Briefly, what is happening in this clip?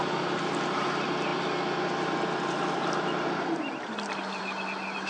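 Small tugboat's diesel engine running steadily on the tow.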